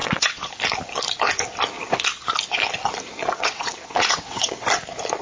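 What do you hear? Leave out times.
A person chewing denture-shaped gummy candies right at a clip-on microphone.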